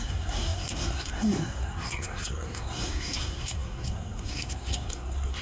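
Barber's haircutting scissors snipping through hair in a run of quick, irregular snips, a couple a second.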